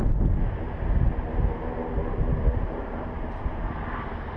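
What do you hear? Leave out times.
Wind buffeting the camera's microphone: an uneven low rumble that swells and drops in gusts.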